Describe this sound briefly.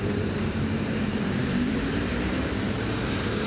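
Urban traffic rumble from passing vehicles.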